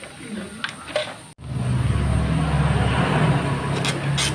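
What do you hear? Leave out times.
A hand file rasping against the metal shaft of a replacement potentiometer, shortening the shaft so the knob fits.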